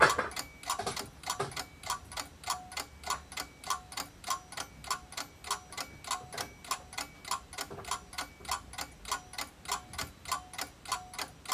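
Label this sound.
clock ticking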